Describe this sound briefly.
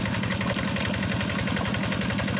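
Single-cylinder diesel engine of a two-wheel hand tractor running steadily as it drags a levelling plank through a flooded rice paddy.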